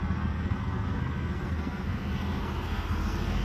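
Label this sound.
vehicle engine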